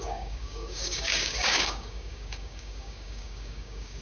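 Mostly quiet room tone with a few faint, brief handling noises as a small object is turned over in the hands; the clearest comes about one and a half seconds in.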